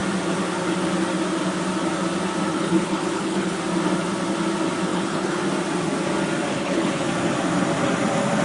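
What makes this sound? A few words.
dust collector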